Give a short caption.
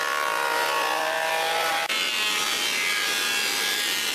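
Thickness planer cutting boards, a loud continuous whine mixed with the noise of chips being cut. The machine's pitch sags and recovers several times, as the cutterhead bogs down under each cut.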